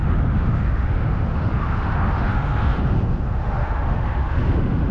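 Steady low rumble of wind and passing road traffic on the bridge, swelling briefly about two to three seconds in, as if a vehicle goes by.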